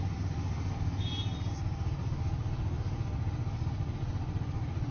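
A small vehicle engine running steadily at low road speed, a continuous low throbbing rumble.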